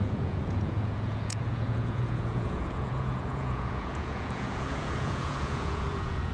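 Airbus A320neo jet engines running at taxi power as the airliner rolls past: a steady rumble with a low hum, the hiss swelling a little near the end. A brief sharp click comes about a second in.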